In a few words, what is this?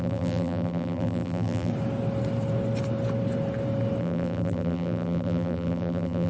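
machine hum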